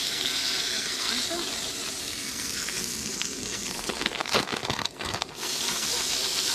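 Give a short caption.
Vegetables sizzling in an oiled frying pan on a camp stove, stirred with tongs.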